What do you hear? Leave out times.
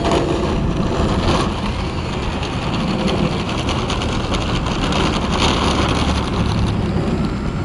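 Propeller and motor of an RC Focke-Wulf Fw 190 model plane taxiing on asphalt: a steady mechanical whirring rush with scattered clicks.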